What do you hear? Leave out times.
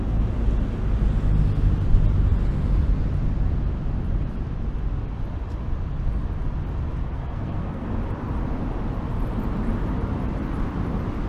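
Steady outdoor city ambience.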